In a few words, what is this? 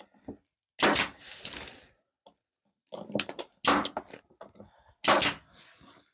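wood impact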